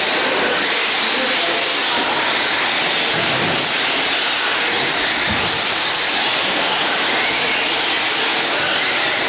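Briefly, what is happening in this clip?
Several radio-controlled cars racing on a dirt track, making a steady, high-pitched whirring of motors and tyres.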